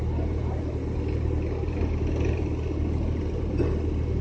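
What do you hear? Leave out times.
Heavy construction machinery engine running steadily with a low drone, as a steel girder is launched.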